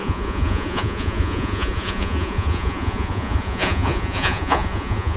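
John Deere tractor's diesel engine idling steadily, with a few sharp knocks and rustles about four to five seconds in as oil palm fruit bunches are lifted onto its trailer with a pole.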